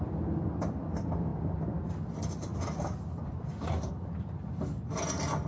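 Light metallic clinks and rattles from an aftermarket cat-back exhaust pipe being held up and shifted into place under a car, with one sharper knock about three and a half seconds in, over a steady low hum.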